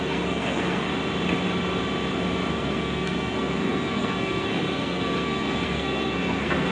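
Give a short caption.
Demolition excavator's diesel engine and hydraulics running steadily under load as the grapple arm swings, with a few faint knocks from debris.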